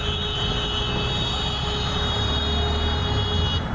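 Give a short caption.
Auto-rickshaw engine running under steady street-traffic noise, heard from inside the open three-wheeler's cabin.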